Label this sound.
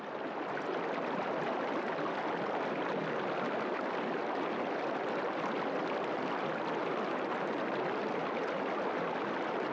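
water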